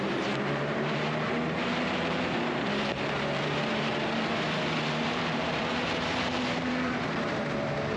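Sport motorcycle engine and exhaust running at moderate, fairly steady revs. The pitch sags a little over the first few seconds, holds, then dips slightly near the end.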